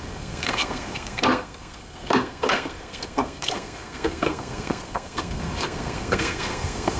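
The top cover of a Toro S-200 snowblower being pushed and worked into place by hand: irregular knocks, clicks and scraping as it seats against the machine.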